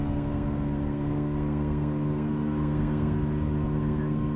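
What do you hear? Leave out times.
Outboard motor of an inflatable boat running steadily under way, its tone shifting slightly a few times.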